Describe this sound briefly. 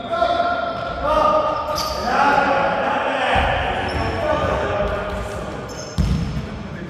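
A basketball bouncing and dribbling on a hardwood gym floor, with repeated sharp strikes that echo around a large hall, mixed with players' voices calling out across the court.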